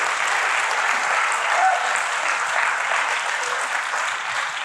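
Church congregation applauding steadily.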